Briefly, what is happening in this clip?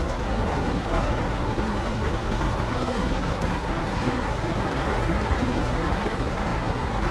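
Model Bulleid Pacific steam locomotive running with realistic sound: a steady running noise of the engine and its wheels on the track.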